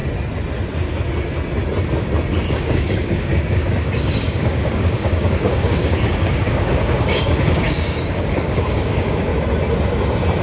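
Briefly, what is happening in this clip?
Freight cars of a loaded CSX train rolling past at speed: a loud, steady rumble and clatter of steel wheels on the rails, with brief high-pitched wheel squeals now and then.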